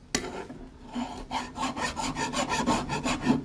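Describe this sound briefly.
Hand file rasping across the metal gasket flange of a Ferguson TO-20 water pump housing, dressing off a burr. The filing comes in long runs of quick back-and-forth strokes, with three short pauses.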